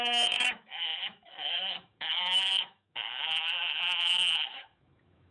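A person yelling loudly without words in five drawn-out cries: the first carries on for about a second, the next three are short, and the last lasts over a second before it breaks off abruptly about four and a half seconds in.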